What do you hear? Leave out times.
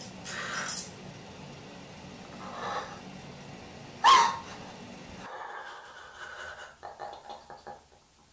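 Low room hum with a few knocks.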